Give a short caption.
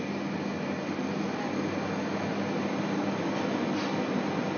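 A steady machine hum with a low drone throughout.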